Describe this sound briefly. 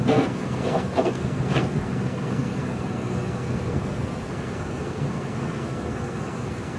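UPS delivery truck's engine running with a steady drone as its tyres spin and churn through deep snow, over wind noise.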